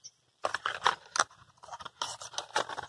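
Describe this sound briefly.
Packaging rustling and crackling, with scrapes and clicks, as the new coolant temperature sensor is taken out.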